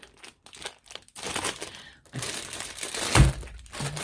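Clear plastic packaging crinkling as it is handled, in irregular crackles through the second half, with a single thump about three and a half seconds in.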